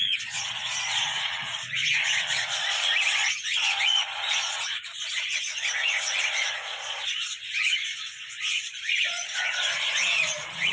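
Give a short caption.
Parakeet chicks squawking and chirping in a dense, continuous chatter of short overlapping calls.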